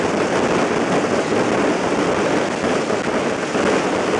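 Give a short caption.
Firecrackers and fireworks going off in a dense, unbroken crackle that never lets up, with no gaps between the reports.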